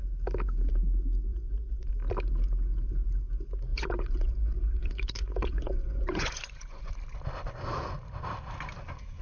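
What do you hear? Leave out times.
Water heard through an underwater camera: a deep, muffled rumble with scattered sharp clicks and knocks.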